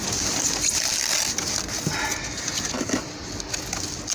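Packing material crinkling and rustling as hands pull the wrapping off a folded electric bike inside a cardboard box, loudest about a second in, with a few light clicks near the end.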